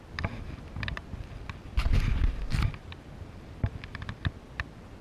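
Rustling and crackling in dry leaf litter: scattered irregular crackles, with a denser, louder stretch between about two and three seconds in.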